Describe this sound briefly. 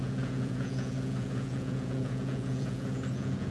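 New Holland TC5.90 combine harvester running steadily while harvesting barley: a continuous engine and threshing drone.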